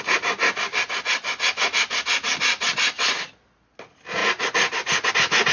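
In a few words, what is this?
wood sanding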